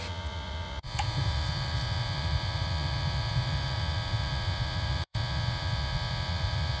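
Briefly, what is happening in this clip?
Testo 320 combustion analyzer's sampling pump buzzing steadily while it draws flue gas, over the low rumble of a gas water heater's burner firing.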